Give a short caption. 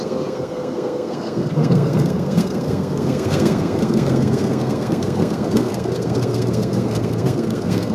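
Jet airliner cabin noise on the runway during the landing roll.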